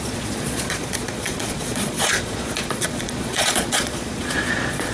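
Pencil marking a line on a wooden chair frame against a small steel rule: a few short, faint scratches and scrapes, the clearest about two seconds in and again around three and a half to four seconds.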